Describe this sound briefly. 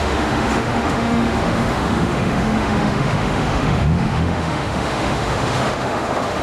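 Street traffic: cars passing and the diesel engine of a Hino Rainbow city bus running at low speed.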